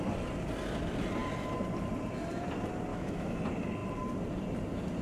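Narrow-gauge passenger train running along the track, heard from inside a coach as a steady rumble of wheels on rails. A faint thin squeal comes and goes as the coaches round a curve.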